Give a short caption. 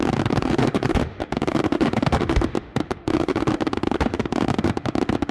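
Fireworks display: a dense, rapid barrage of aerial shell bursts, bangs following one on another almost without pause.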